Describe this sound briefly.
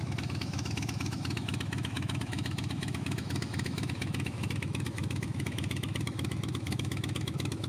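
2016 Harley-Davidson Fat Boy's V-twin engine running through a Vance & Hines Big Radius exhaust. It idles steadily.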